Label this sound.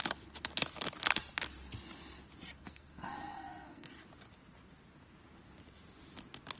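plastic wrapper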